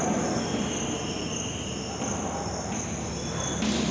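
Chalk writing faintly on a blackboard, with a steady high-pitched background tone throughout and a single light tap near the end.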